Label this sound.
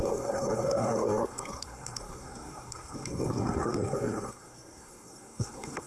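scuba bubbles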